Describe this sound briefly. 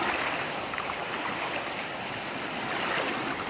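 Shallow rocky stream running.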